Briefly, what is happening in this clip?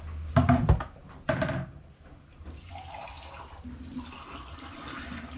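Water from a kitchen tap running and splashing into a stainless steel sink as rice is rinsed and the rinse water poured off, with several sharp knocks and splashes of a plastic bowl and mug handled in the sink.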